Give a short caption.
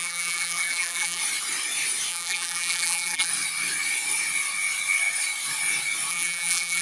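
Large vertical band saw ripping a long wooden plank: a continuous hiss of the blade cutting through the wood, with a steady high whine and a low hum.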